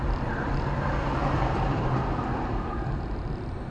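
A car driving in city traffic, heard from inside the cabin: steady road noise with a low engine hum.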